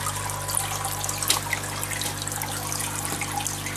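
Aquarium water trickling and splashing, with many small drips, over a steady low hum.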